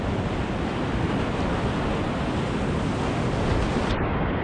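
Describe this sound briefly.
Loud, steady rush of whitewater, with wind buffeting the microphone.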